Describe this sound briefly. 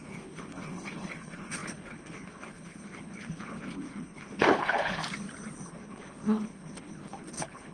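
Steady high-pitched drone of insects, two even tones held throughout.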